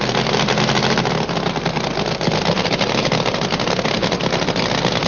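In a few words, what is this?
race car engine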